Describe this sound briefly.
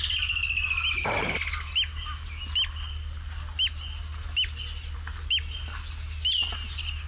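Birds in the bush chirping and calling repeatedly.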